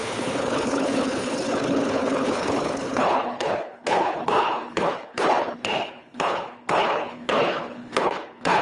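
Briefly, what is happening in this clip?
A steady motor hum.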